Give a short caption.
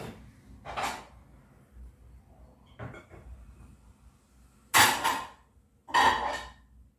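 Plates and a wooden dish rack being set on a wall shelf: a series of separate knocks and clatters.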